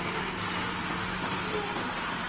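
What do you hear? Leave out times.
Komatsu PC120-5 excavator's diesel engine running steadily, with a constant low hum.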